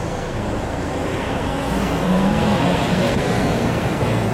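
A car-sized SUV driving past on the road, its engine and tyre noise growing louder about halfway through.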